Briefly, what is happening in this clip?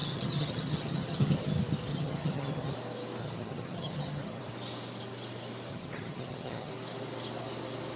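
Many small birds chirping faintly, short high calls overlapping throughout, over a steady low hum.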